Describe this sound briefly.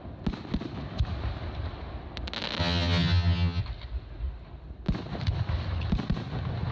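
Aerial fireworks shells bursting overhead: more than a dozen sharp bangs at irregular intervals.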